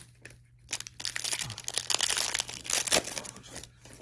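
Plastic wrapper of a trading card pack crinkling and tearing as it is ripped open, a dense crackle that is loudest for about two seconds in the middle.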